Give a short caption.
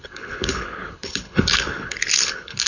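A handful of plastic dice clicking and rattling together in the hand.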